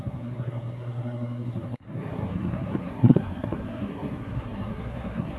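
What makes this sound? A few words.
motor hum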